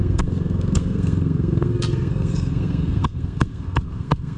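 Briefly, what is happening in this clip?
Heavy cleaver chopping grilled pork on a thick round wooden chopping board.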